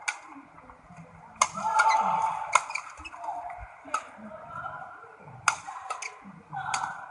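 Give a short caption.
Badminton rally.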